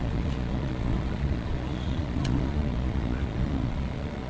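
Steady flight-deck noise of an Airbus airliner in flight on approach: a constant rush of airflow over the cockpit with engine hum underneath. A single faint click about halfway through.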